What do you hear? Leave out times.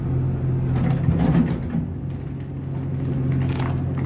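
JCB backhoe loader's diesel engine running steadily under load while the backhoe bucket pulls out a tree stump.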